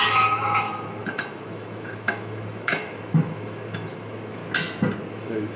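Metal clinks and knocks from a steel beer keg and its coupler and gas-line fittings being handled: a ringing clang at the start, then a handful of sharp clicks over the next few seconds. A steady low hum runs underneath.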